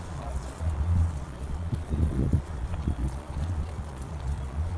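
Spent potting soil being scraped and dug by hand in a plastic pot: soft, irregular scuffs and crumbling, over a steady low rumble.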